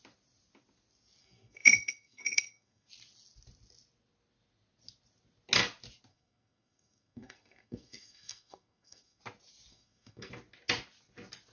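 Small objects being handled and set down on a hard surface. Two ringing metallic clinks come about two seconds in, followed by scattered knocks and taps.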